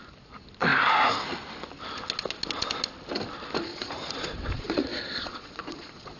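Mountain bike setting off over a dirt and stony forest trail, heard from a camera on the rider: a short loud rush of noise about a second in, then a quick run of about ten sharp clicks, then soft knocks and rattles as the bike rolls over the ground.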